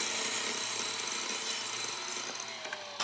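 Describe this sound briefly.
A power tool cutting or machining wood in three long passes, each starting abruptly.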